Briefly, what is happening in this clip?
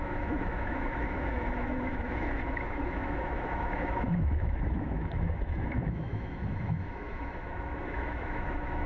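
Steady machine hum and rumble with a few constant tones.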